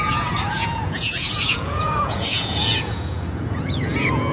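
Rhesus macaques giving shrill squeals and screeches in several short bursts, the loudest about one and a half seconds in, over short repeated chirps that rise and fall.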